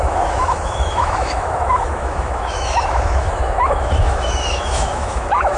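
Domestic turkey hen making a string of short, soft chirps, about one a second, with one slightly longer rising note near the end.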